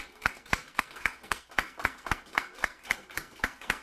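A single person clapping steadily, about four evenly spaced claps a second.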